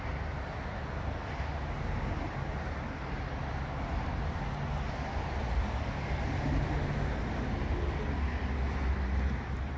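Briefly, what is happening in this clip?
Steady traffic noise from vehicles on rain-wet roads.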